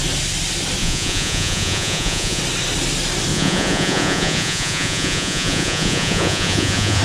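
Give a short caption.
High-pressure water jetter lance spraying a jet of water down into a sewer manhole, washing paper and waste out of the channel.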